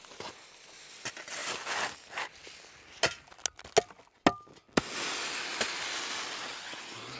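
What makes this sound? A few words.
bangs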